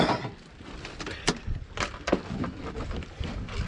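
Irregular sharp knocks and thumps on a small fishing boat, about half a dozen, over a low steady rumble of wind and water.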